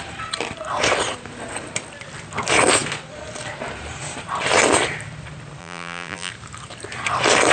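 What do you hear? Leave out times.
Close-miked eating sounds of rice and watery ridge gourd curry eaten by hand: chewing and wet mouth noises.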